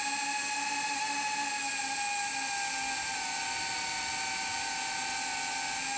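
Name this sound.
drone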